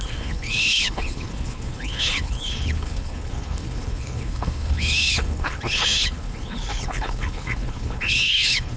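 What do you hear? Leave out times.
Eurasian coots calling.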